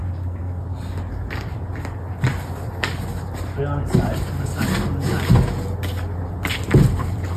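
Cardboard box being handled and lowered over a towel, with several knocks and scuffs, the loudest about six and a half seconds in, over a steady low hum. Faint voices murmur around the middle.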